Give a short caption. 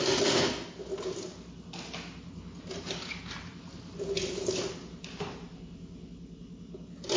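Kitchen tap water running into the sink and splashing over dishes as they are rinsed.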